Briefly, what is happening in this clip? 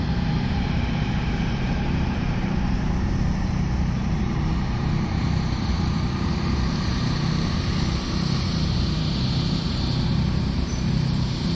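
Town street ambience with motor traffic: engines running and vehicles passing in a steady, low rumbling wash.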